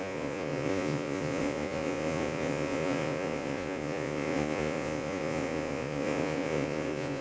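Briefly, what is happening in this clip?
Motorboat engine running steadily at speed while towing a tube, with the rush of water and wake behind the boat.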